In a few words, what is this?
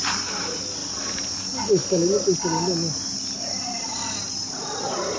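insects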